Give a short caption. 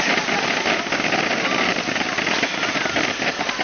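Midnight Magic ground fountain firework burning: a steady hiss of spraying sparks, full of small crackles.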